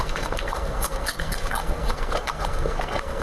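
Close-miked chewing of fresh red chili peppers: irregular crisp crunches and wet mouth clicks, several a second, over a steady low hum.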